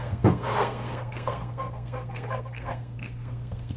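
Cane Corso bitch in labor panting quickly, heaviest in the first second and easing after about three seconds, while a puppy is stuck during delivery.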